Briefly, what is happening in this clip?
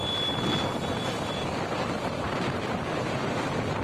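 Wind buffeting the microphone of a phone carried on a moving motor scooter: a steady, loud rush of noise.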